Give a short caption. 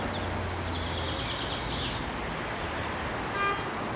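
Open-air railway station ambience: a steady low rumble with birds chirping.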